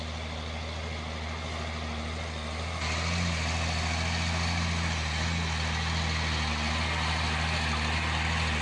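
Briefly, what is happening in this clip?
Diesel engine of a loaded Peterbilt log truck running as the truck drives up and past, growing louder.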